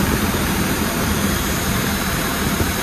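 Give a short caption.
Excavator diesel engine running steadily at low idle, on its test run after an engine oil leak repair.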